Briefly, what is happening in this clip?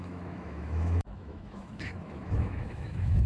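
BMW 318i (E46 3-Series) sedan's four-cylinder engine running as the car drives up and passes close by, a steady low engine note.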